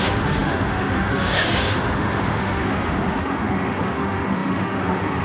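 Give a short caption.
Tugboat engine running steadily, with water rushing along the hull.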